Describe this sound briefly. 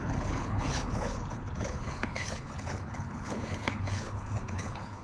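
Carbon-steel bushcraft knife blade shaving curls down a wooden 2x4: repeated scraping strokes of the edge along the wood, carving a feather stick.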